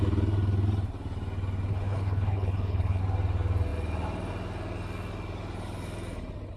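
Honda 400EX ATV's single-cylinder four-stroke engine easing off the throttle and dropping to idle as the quad rolls to a stop, then shut off just before the end.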